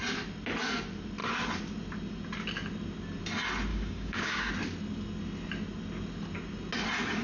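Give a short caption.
Chef's knife scraping diced onion off a plastic cutting board into a glass bowl: intermittent scrapes and clinks of the blade on board and glass, with quiet gaps between.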